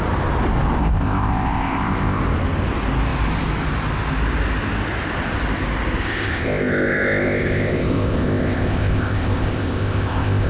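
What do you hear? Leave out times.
Road traffic on a town street: cars passing by, two of them swelling and fading, over a steady low rumble.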